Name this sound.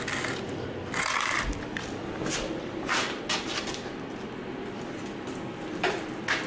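electric hoist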